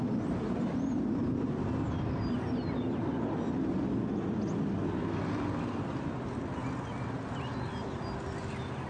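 Cessna Citation III business jet's twin Garrett TFE731 turbofans, a steady low rumble that slowly fades as the jet climbs away after takeoff. A few faint high chirps sound over it.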